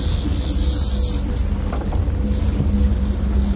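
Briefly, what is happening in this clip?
Fishing boat's engine running steadily at trolling speed, a constant low drone with a steady hum, under wind and water hiss.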